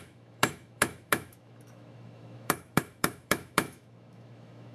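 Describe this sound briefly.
A ball peen hammer taps a steel punch held against a brass hinge on a vise's anvil face, stippling the brass with punch marks. The sharp, ringing metallic taps come in three quick runs of four, five and six, with short pauses between.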